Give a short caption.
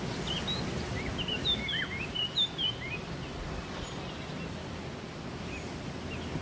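Outdoor ambience: a steady rushing noise.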